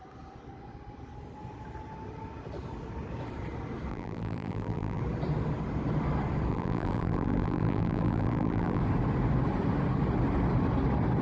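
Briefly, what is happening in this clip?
Electric multiple-unit trains running through a station below: a motor whine rising slowly in pitch as a train gathers speed.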